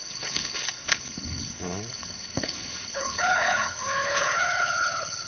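A rooster crows once, starting a little past two and a half seconds in: a few short rising notes, then a long held note. Dry cane stalks crackle and snap underfoot as sharp clicks.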